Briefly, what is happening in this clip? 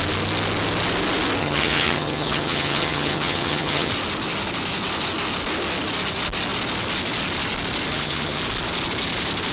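Engine of a 1969 Camaro no-prep drag race car idling loudly and steadily at the starting line.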